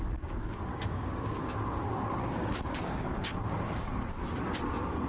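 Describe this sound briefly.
Steady low rumble of wind on the microphone.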